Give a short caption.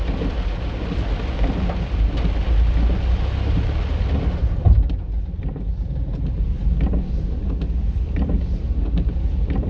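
Heavy rain on a moving car, heard from inside the cabin: a steady low rumble of the car and wet road under an even hiss of rain.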